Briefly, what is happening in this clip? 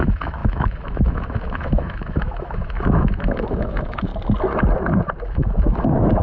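Underwater sound picked up by a diver's camera: a dense crackle of clicks, knocks and bubbling with a low rumble as a free diver grapples a grouper by hand on the sea floor.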